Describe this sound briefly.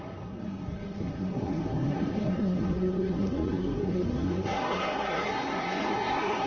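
Freight cars rolling through a grade crossing, with a steady rumble and wheels clattering over the rail joints.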